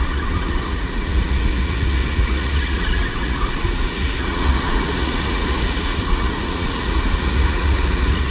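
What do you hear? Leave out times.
Wind buffeting the microphone over breaking surf, with a faint steady whine running through it.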